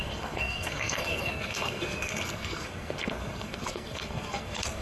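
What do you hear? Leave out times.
Close-up mouth sounds of someone eating fried rice by hand: chewing and lip-smacking in a string of small, irregular wet clicks.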